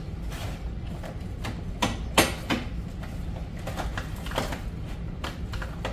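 Light clicks and knocks of kitchen items being handled, a few scattered ones with the sharpest about two seconds in, over a low steady hum.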